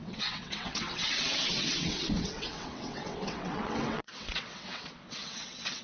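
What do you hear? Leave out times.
Water sloshing and splashing in a stainless steel basin as a wet cloth bundle is worked by hand.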